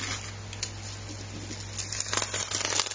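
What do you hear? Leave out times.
Plastic packaging, bubble wrap and a plastic mailer bag, being crinkled and pulled apart by hand.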